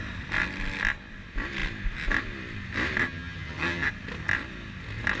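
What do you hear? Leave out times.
Several motocross bikes running at the starting gate, their riders blipping the throttles again and again so that the engines rise in pitch in short, repeated revs over a steady idle.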